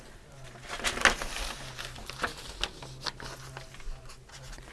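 Paper journal pages being turned and handled: soft rustling with a few light taps and clicks.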